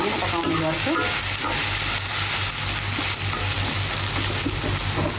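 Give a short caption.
Sliced onions and whole spices sizzling in hot oil in a steel kadai while a metal ladle stirs them, scraping and knocking against the pan many times. A steady low hum runs underneath.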